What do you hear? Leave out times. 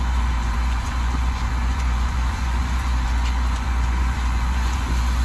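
Fire engine idling steadily at a fire scene, a constant deep engine hum with an even hiss over it.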